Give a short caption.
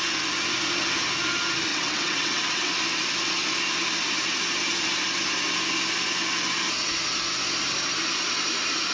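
Band saw resaw running steadily while ripping a board of yellow resin wood, an even, loud sawing noise.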